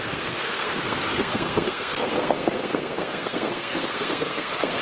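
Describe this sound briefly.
Steady rushing roar of a waterfall, water dropping about 15 metres onto rocks and spilling over boulders.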